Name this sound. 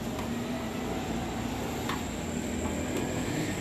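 street noise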